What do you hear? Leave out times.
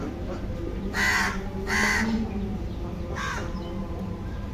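A bird calling five short times.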